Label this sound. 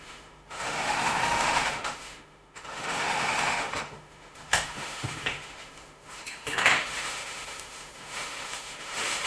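sewing machine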